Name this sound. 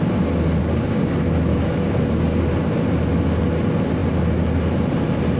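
road roller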